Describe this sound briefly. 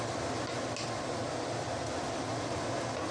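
Wooden spatula knocking and scraping against a stainless steel frying pan while stirring wet noodles in broth.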